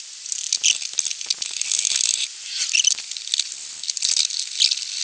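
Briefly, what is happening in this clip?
Irregular clicks, scrapes and a brief rustling hiss of hand tools and the golf cart engine's plastic air box being handled as it is unbolted and worked free. The sound is thin and tinny, with no low end.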